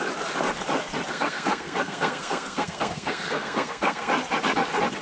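Hunting dogs panting, with an irregular crackling rustle from movement through dry brush.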